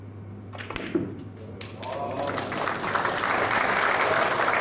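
Snooker balls clicking as a shot is played and a ball is potted, then the audience applauding, the applause growing louder toward the end.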